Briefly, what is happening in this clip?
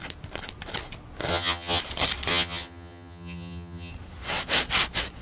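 Small scissors snipping the wool of a needle-felted cat head in short clusters of quick cuts, followed later by two quick runs of rapid, even taps.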